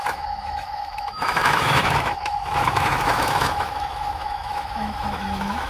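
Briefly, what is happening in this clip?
Toy RC rock crawler's small electric drive motor and plastic gears whining steadily as it tows a toy dump truck on a chain across dirt. Louder surges of gear and tyre noise come now and then.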